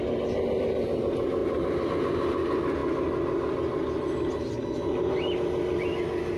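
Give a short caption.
Electric motors and gearboxes of radio-controlled model trucks whining as they drive, the pitch rising and falling with speed. Short bird chirps come through now and then.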